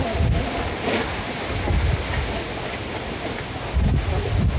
Wind and Bamboo Trees 2
Sound of wind and bamboo trees recorded with my phone.
wind, trees, nature